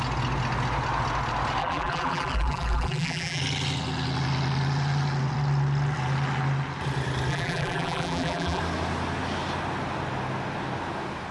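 V8 car engine running loud and revving, its note jumping up about three seconds in, shifting again partway through, and dipping briefly near the end before picking up again.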